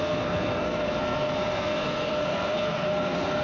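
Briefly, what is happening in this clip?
Small DC motor of a mechatronics trainer running with a steady whine as it drives the storage platform along its rail, under a steady background hiss.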